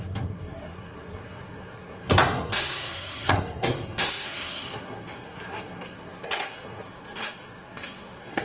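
Pneumatic rivet gun setting blind rivets: loud snaps with bursts of air hiss about two to four seconds in, then several lighter sharp clicks near the end.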